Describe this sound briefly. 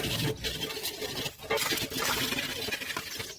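Plastering tools scraping and rubbing over fresh cement mortar in many short, irregular strokes: a trowel and a straight batten being worked along a wall's border.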